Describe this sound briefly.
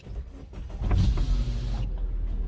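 A car starting up, heard inside the cabin.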